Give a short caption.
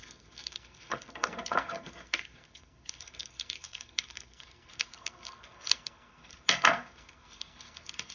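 Foil and plastic wrapping crinkling and tearing as a waxy ring packet is picked open by hand, with a paper towel rubbed over it and many small scattered clicks.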